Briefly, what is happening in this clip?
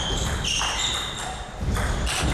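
Table tennis rally.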